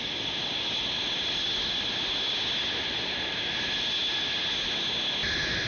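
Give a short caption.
F-35 Lightning II jet engine running with a steady high whine over a roar of noise.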